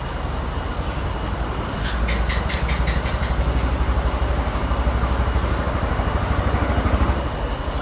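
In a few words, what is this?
insect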